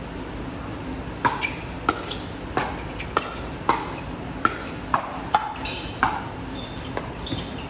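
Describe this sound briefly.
A pickleball rally.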